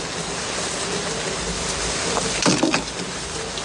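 Steady room tone with a faint hiss, broken once, a little over halfway through, by a short sharp sound.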